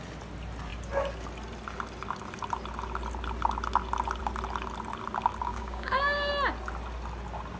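Single-cup coffee maker brewing: a spitting, gurgling run of fine crackles as hot water sputters through into the cup, starting about two seconds in and fading out around five seconds in. A pet gives one short, high call near the end.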